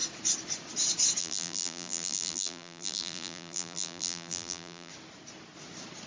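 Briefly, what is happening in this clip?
Paintbrush working acrylic paint on a birch wood panel.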